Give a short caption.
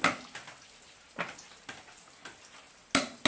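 Cleaver chopping lemongrass stalks on a round chopping board: a few single chops.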